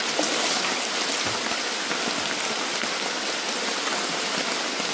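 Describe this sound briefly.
Steady rain shower falling, an even patter of drops.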